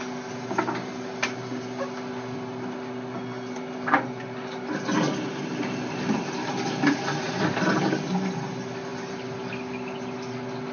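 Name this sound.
drill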